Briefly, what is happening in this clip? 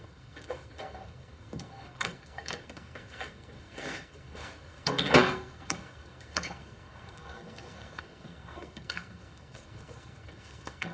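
Metal clicks and knocks from handles and a steel rod being worked into the quill feed hub of a milling machine.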